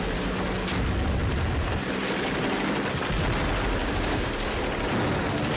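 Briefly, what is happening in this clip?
Battle sounds: dense, continuous gunfire with explosions booming underneath, loud throughout.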